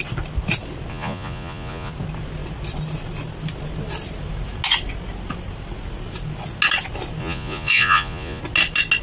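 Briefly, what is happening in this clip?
A spoon and spatula clicking and tapping against the baking dish while chocolate ganache is spread over brownies.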